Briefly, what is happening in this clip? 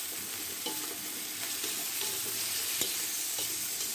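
Green beans and carrots sizzling in oil in a wok while a spatula stirs them.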